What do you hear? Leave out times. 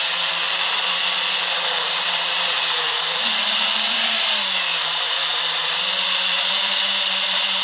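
Electric motors and propellers of an FPV quadcopter whining in flight, heard from its onboard camera, the pitch wavering up and down with the throttle.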